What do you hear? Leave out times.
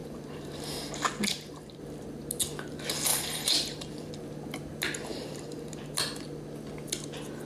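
Close-up mouth sounds of a person biting into and sucking on a lemon wedge: wet clicks and smacks, with several longer sucking sounds.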